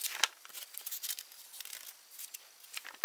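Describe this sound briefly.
Paper book pages rustling and crinkling as they are handled and turned, with irregular crackles and a few sharp clicks.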